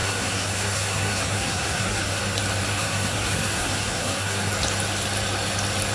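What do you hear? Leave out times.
Ariyatharam, small jaggery rice-flour dough cakes, deep-frying in hot oil: a steady bubbling sizzle with scattered small pops and crackles, over a steady low hum.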